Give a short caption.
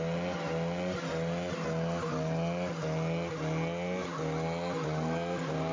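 Classic Mini held at high revs in a burnout, its engine note wavering up and down as the front tyres spin and squeal.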